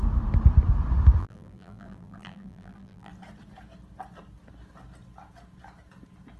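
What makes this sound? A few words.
dog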